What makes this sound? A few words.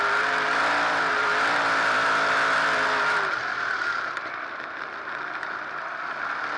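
race car engine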